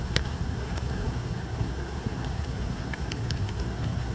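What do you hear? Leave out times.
Outdoor ambience: a steady low rumble with scattered short, sharp crackles and clicks at irregular intervals.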